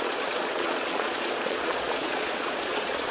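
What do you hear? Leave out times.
Shallow rocky stream running, a steady rush of flowing water.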